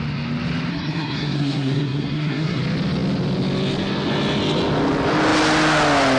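Sports coupe's engine at full throttle on a flyby. The engine pitch climbs steadily as the car approaches, and the sound grows louder until the car passes close near the end, where the pitch dips slightly as it goes by.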